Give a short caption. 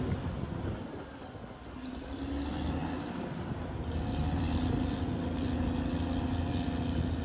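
Caterpillar D6R XL bulldozer's diesel engine running under working load, its note swelling and easing as the dozer pushes.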